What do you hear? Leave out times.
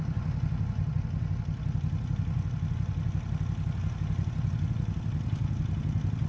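Petrol engine of a Lucas swing-blade portable sawmill running steadily.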